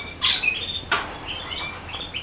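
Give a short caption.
Canaries giving many short, high chirping calls, with several brief sharp noises among them.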